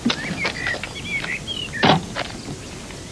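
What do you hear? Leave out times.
Footsteps and scuffling with scattered knocks and thuds.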